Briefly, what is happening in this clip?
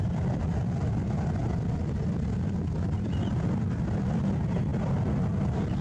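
F-35B's Pratt & Whitney F135 jet engine and lift fan running loud in a hover, a steady deep roar.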